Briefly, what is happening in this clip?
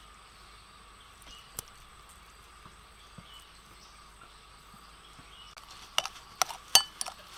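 A metal spoon clinking and scraping against a ceramic bowl while stirring a sauce.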